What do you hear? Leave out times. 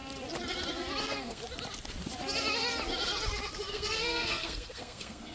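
A herd of goats, many of them young kids, bleating over and over, with several calls overlapping and hardly a pause.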